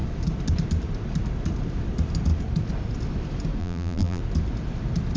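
Typing on a computer keyboard: uneven keystrokes at about three a second, with a brief lull about three and a half seconds in.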